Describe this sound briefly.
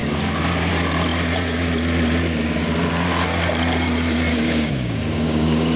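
ATV engine running steadily under load as it pulls a disc plow through soft, wet soil.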